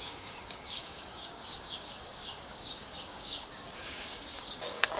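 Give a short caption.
Small birds chirping steadily in the background.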